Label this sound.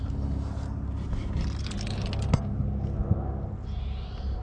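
footsteps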